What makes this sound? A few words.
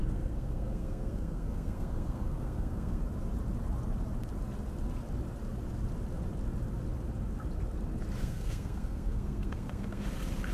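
wind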